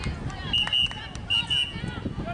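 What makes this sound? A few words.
whistle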